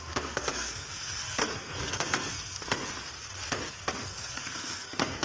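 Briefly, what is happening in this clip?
Fireworks going off.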